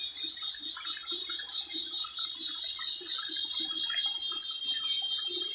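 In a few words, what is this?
cicadas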